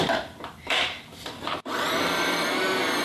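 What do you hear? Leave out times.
Electric food processor grating potatoes.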